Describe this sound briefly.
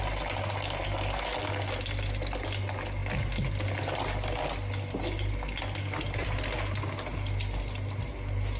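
Hot oil sizzling in a frying pan as chicken nuggets fry, with many small crackling pops, over a steady low hum.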